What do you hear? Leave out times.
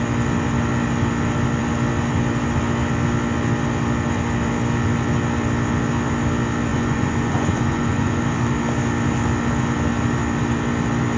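A steady electrical hum with hiss that does not change.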